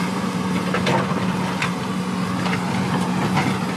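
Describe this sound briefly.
Hyundai crawler excavator's diesel engine running steadily under load, with irregular knocks and scrapes as its steel bucket digs into the rock face and loose stones tumble down.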